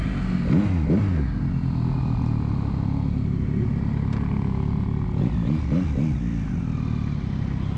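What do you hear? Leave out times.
Motorcycle engine running at steady revs.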